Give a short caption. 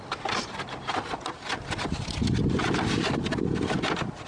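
Plastic radiator fan shroud being dropped and worked into place in front of the engine, giving scattered plastic clicks, knocks and scrapes.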